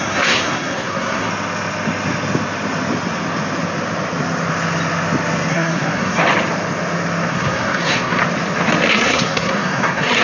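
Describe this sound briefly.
Caterpillar 315C hydraulic excavator running steadily while its bucket tears into a wood-frame house. Boards and framing crack and splinter, with a few single sharp cracks.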